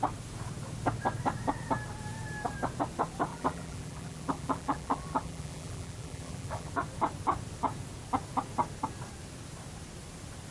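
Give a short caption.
Chickens clucking in quick runs of short notes, about four to seven clucks per run, repeated several times.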